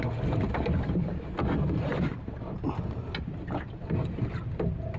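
Steady low rumble of wind and sea around a small wooden outrigger fishing boat, with scattered short knocks and clicks.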